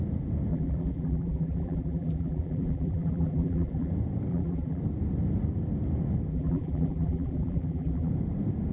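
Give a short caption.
Airbus A320 cabin noise during the climb after takeoff: engine and airflow noise heard from a window seat over the wing. It is a steady low rumble that does not change in pitch or loudness.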